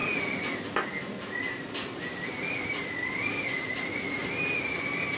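A faint, thin high whistling tone that wavers slightly in pitch, with a short break about two seconds in and a soft click about a second in.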